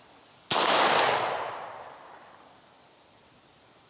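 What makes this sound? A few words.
pistol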